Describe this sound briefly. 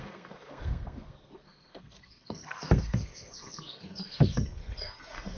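Canoe being paddled on a river: paddle strokes through the water.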